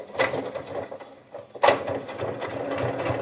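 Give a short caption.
Janome sewing machine stitching through thick PUL and flannel layers. It runs in spurts.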